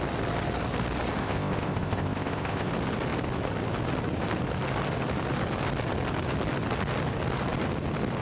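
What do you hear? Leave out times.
Motorcycle riding on a wet road: steady wind rush over the microphone over a low, steady engine drone.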